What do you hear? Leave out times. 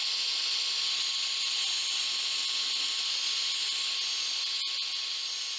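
1500-watt heat gun blowing steadily, heating an aluminium engine crankcase half so the crank bearing will slide into its bore.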